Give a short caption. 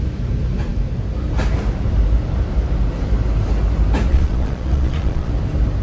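Steady low rumble of a Metra commuter train in motion, heard from inside the passenger car, with a few sharp clicks scattered through it.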